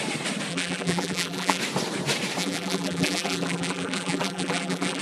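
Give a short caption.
Narrow-gauge steam train of the Durango & Silverton line under way, its coaches clattering and rattling steadily over the rails.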